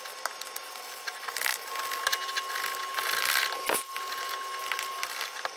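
A utensil scraping and knocking against a glass mixing bowl while stirring a thick, sticky dip. It makes scattered clicks and scrapes, with one sharp clack about three and a half seconds in.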